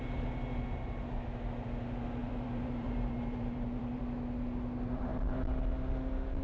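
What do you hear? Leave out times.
Ferrari engine and road noise heard from inside the cabin while cruising on a highway: a steady engine drone over tyre rumble.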